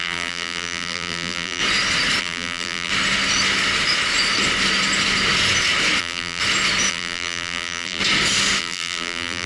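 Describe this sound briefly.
Sawmill log-handling equipment running: steel chain conveyors and a log deck clanking and rattling.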